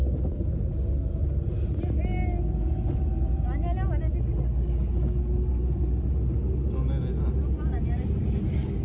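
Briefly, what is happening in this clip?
Steady low rumble of a car driving, heard from inside the cabin, with faint voices over it.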